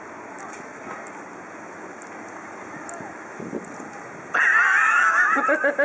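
Steady low outdoor background noise, then, shortly before the end, a sudden loud high-pitched burst of a person's laughter.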